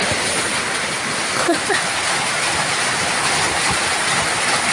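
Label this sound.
voice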